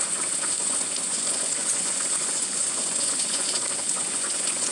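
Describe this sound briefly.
Fish and thinly sliced potatoes sizzling steadily on a hot griddle, with scattered small crackles.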